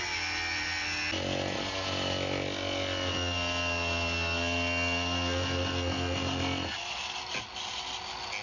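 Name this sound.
angle grinder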